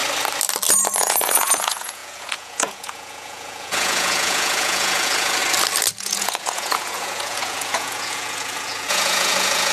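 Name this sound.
crushed plastic toy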